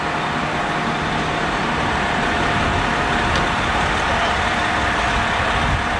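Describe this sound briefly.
Heavy vehicle engines idling steadily.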